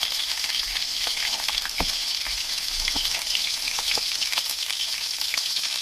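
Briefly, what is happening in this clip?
Trout fillets frying in hot oil in a cast-iron skillet: a steady sizzle with many small crackles and pops.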